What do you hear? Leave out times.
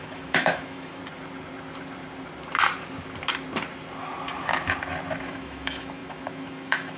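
Metal opening tool prying and scraping under the broken back glass of an iPhone XS Max: irregular small clicks, taps and scrapes, a few sharper clicks among them, over a faint steady hum.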